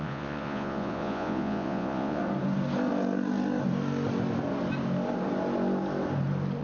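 A car engine running and revving for several seconds, dropping away near the end.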